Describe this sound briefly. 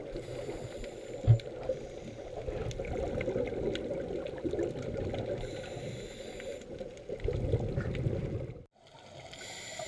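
Underwater sound heard through a camera housing.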